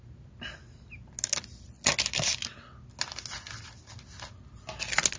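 Plastic trading-card wrappers crinkling as they are handled, in several short, irregular rustles and crackles.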